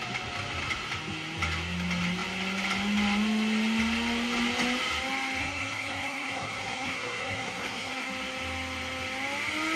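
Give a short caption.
Vitamix Pro 750 blender with a 20-ounce personal cup blending a smoothie.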